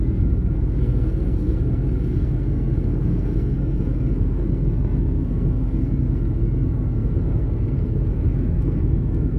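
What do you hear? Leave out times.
Steady low rumble of a truck's engine and tyres, heard from inside the cab while cruising along a highway.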